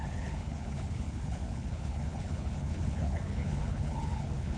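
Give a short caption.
A steady low outdoor rumble with a few faint, distant voices.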